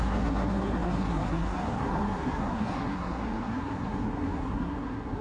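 Steady road-traffic noise, an even background hum with a low rumble that dies away about a second in.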